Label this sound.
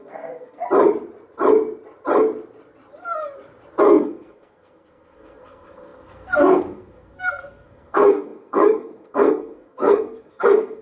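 dog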